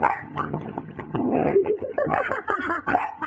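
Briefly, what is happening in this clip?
A dog barking and yipping, mixed with whines that rise and fall in pitch.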